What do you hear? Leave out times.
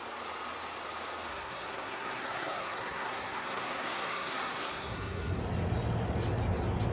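Steady vehicle noise: an even rushing sound that slowly grows louder.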